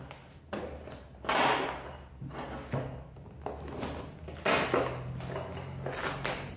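Packing tape being pulled and peeled off a small cardboard box, in several short scratchy rips, with cardboard rustling and light knocks on a wooden table. The loudest rip comes about one and a half seconds in, and two more near the end.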